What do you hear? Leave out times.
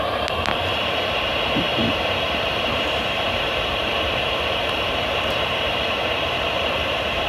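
Ghost-radio app on a tablet playing steady hiss-like static.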